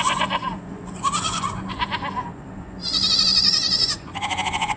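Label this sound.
goat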